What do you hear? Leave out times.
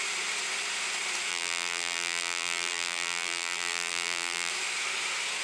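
Countertop blender running steadily at speed, pureeing a mixture of yogurt, bagel and chocolate milk.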